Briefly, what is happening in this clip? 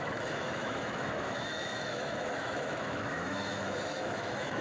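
Many enduro dirt bike engines revving at once as a pack of riders climbs a rocky hill, making a dense, continuous, loud engine din.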